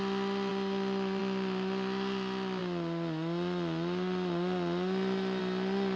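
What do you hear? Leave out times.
Stihl chainsaw cutting through a pine log, fitted with a cheap generic chain that the owner found cut poorly and made him work hard.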